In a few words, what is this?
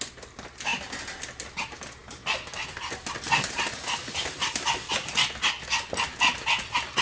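dog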